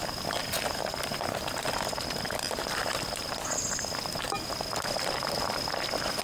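Whole boiled eggs and tomato wedges being put into a pan of curry: a few scattered clicks and soft knocks, the loudest about four and a half seconds in, over a low sizzle and a steady high thin hum.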